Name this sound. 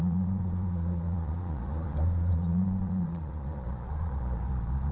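buggy engine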